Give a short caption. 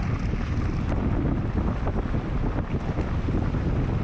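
Heavy wind buffeting on an action camera's microphone during a mountain bike descent at about 50 km/h, mixed with the rumble of knobby tyres on a loose gravel track.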